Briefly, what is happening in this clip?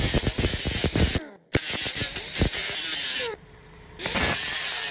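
Pneumatic right-angle grinder with an abrasive disc grinding down a weld on the truck cab's sheet-steel panel, a hissing high whine.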